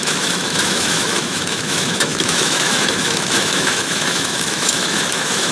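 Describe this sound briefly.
Dime-size hail and heavy rain pelting a Nissan pickup truck, heard from inside the cab: a dense, steady hiss of rain with many sharp snaps of hailstones striking the body and glass.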